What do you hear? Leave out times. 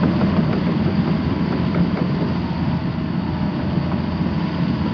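John Deere 6068T 6.8-litre six-cylinder diesel engine of a John Deere 200DLC excavator running steadily.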